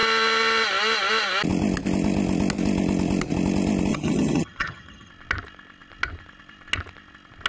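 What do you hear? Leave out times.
Husqvarna 545 two-stroke chainsaw revved in bursts, its pitch rising and wavering.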